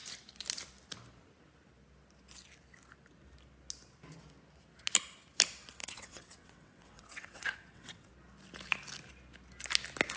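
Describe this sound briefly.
Hands squishing, pulling and stretching slime, giving irregular bursts of sticky clicks, crackles and squelches with quiet gaps between.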